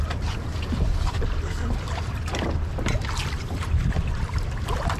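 Water slapping against a small boat's hull with wind rumbling on the microphone, and scattered splashes and knocks. The loudest comes about four seconds in, as a landing net is dipped into the sea.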